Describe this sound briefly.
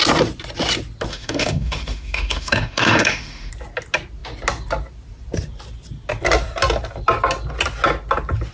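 Stampin' Up mini die-cutting machine in use. Plastic cutting plates and a metal die are handled with clicks and taps.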